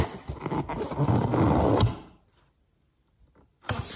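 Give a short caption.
Hands squeezing and rubbing a slime-filled rubber balloon.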